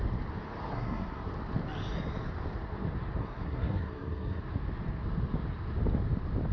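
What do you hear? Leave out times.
Wind buffeting the action camera's microphone while cycling, with the rumble of the mountain bike's tyres on pavement rising and falling.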